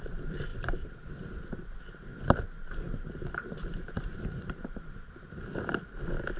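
Small waves lapping against a paddleboard's hull, with scattered light knocks and clicks, the loudest a little over two seconds in.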